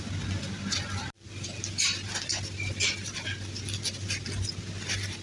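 Hands handling a plastic fashion doll and its fabric dress: soft rustling and scattered small clicks, with a brief dropout about a second in.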